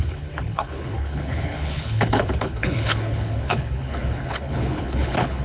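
Scattered sharp clicks and taps of a telescopic magnet and spark plugs being worked out of the engine's plug wells, over a steady low hum. The loudest click comes near the end.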